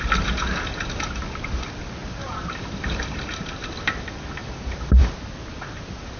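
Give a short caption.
Air bubbles from an aerator hose crackling and fizzing underwater in a tub of live blue swimming crabs, with scattered faint clicks.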